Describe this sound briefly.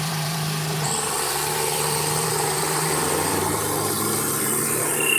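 Swaraj 855 and Sonalika RX 60 tractor diesel engines pulling at full load against each other in a tug-of-war, running hard and steady.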